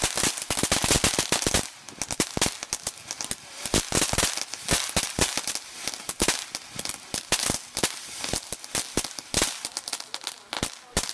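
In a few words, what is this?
fireworks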